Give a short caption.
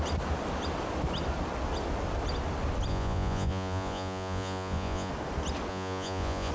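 Wind rumbling on the microphone.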